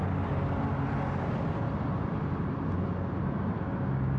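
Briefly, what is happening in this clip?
Steady noise of freeway traffic, a continuous wash of passing vehicles with a low engine hum beneath it.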